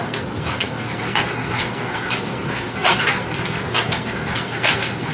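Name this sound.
dog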